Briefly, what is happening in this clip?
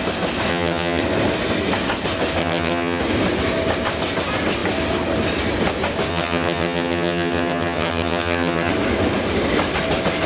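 Freight train of hopper wagons rolling past at close range, a steady clatter of steel wheels over the rail joints.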